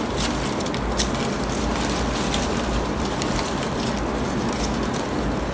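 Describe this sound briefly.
Strips of young palm leaf rustling and ticking softly as hands thread them through a braided weave.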